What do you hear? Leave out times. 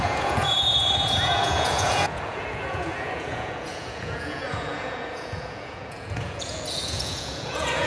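Basketball being dribbled and bouncing on a hardwood gym court, with players' and spectators' voices echoing in the large hall.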